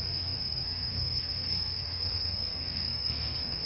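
Steady, high-pitched drone of insects such as crickets or cicadas, one unbroken tone throughout, over a faint low rumble.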